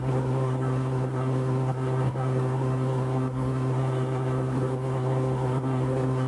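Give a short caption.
Steady in-cabin drone of a Cessna 162 Skycatcher's piston engine and propeller in cruise flight, a constant low hum with no change in pitch.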